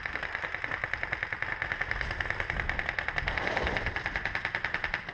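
Paintball marker firing a rapid, even string of shots, stopping about five seconds in.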